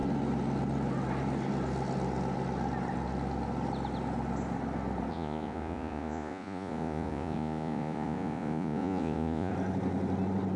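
An engine running with a steady drone. It eases slightly past the middle and swells again near the end.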